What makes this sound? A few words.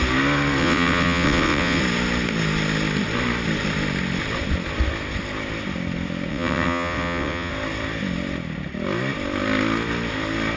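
motorcycle engine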